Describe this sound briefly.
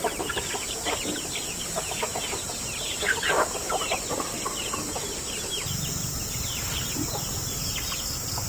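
A flock of free-range chickens clucking and chirping as they feed.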